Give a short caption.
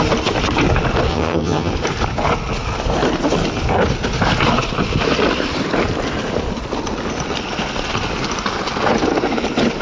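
Mountain bike being ridden over a rocky trail, its tyres and frame clattering over stones with many rapid knocks and rattles.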